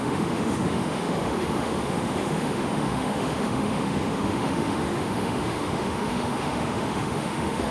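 Steady outdoor background noise with a few faint, short high chirps scattered through it.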